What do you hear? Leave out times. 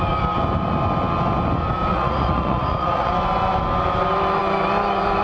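DJI Phantom quadcopter's motors and propellers whirring in flight, heard from the drone's own camera: a steady whine whose pitch wavers slightly as the motors change speed, over a low rumble of air on the microphone.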